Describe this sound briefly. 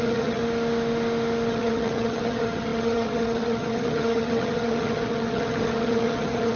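Electric motor and propeller of a Falcon Evo FPV flying wing in flight, heard through its onboard camera: a steady motor whine holding one unchanging pitch at constant throttle, over a rough rush of air.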